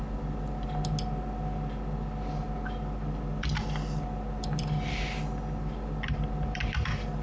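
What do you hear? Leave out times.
Scattered clicks of computer keyboard keys and mouse buttons, singly or in quick little clusters with pauses between, over a faint steady hum.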